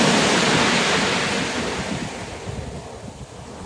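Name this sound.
ocean waves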